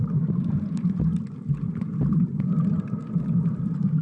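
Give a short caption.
Sea water heard from underwater: a steady low, muffled rumble with scattered clicks and faint wavering tones.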